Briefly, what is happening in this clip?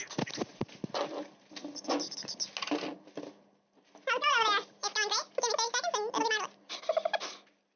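A woman singing wordlessly in a high, wavering voice in short phrases, with a few sharp clicks in between.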